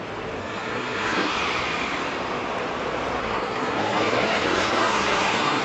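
A large truck's engine and tyres passing close by on a road, growing louder to a peak about four and a half seconds in and easing off near the end, with a low engine hum under the tyre noise.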